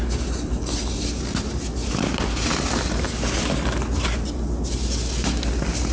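Hands crushing and crumbling chunks of pressed powder: soft, irregular crunches and crackles with powder rustling between them, the loudest crunch a little after two seconds in, over a low steady hum.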